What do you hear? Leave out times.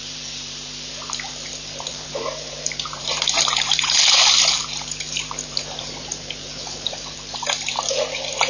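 African elephant drinking at a waterhole: water splashing and gurgling around its trunk, in three louder bursts, over a steady low electrical hum.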